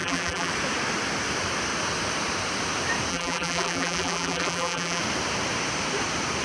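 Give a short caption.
Steady, even rush of falling water from Harajiri Falls, a wide curtain waterfall plunging into its pool.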